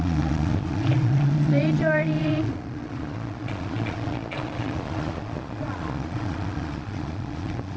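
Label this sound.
car engine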